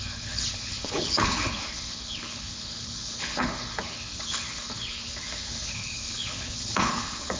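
About four sharp knocks and taps of a plastic ZR1-style rear spoiler being pressed and set down on a C6 Corvette's rear decklid during a test fit. Its mounting studs are not yet seating in the drilled holes.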